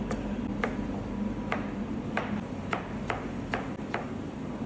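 Chef's knife chopping a raw carrot on a plastic cutting board: sharp knocks of the blade hitting the board, about two a second and unevenly spaced, over a steady low hum.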